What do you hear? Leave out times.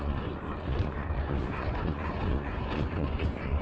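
Hand-cranked ice auger drilling a fishing hole, its blades grinding and crunching through snow and ice as the handle is turned, with many short irregular crunches.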